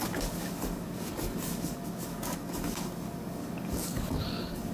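Hands handling an empty cardboard box, with faint scrapes and light taps of the cardboard and a soft thump about four seconds in.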